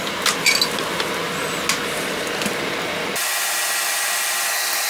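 Bench solder fume extractor fan running with a steady airflow hiss, with a few light clicks in the first two seconds.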